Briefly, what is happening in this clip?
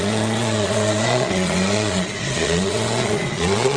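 Turbocharged Toyota Supra engine running with the throttle blipped over and over.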